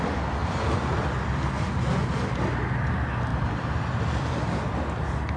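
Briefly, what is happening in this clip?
Steady low engine rumble.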